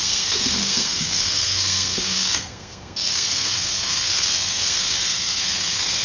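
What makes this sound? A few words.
spray paint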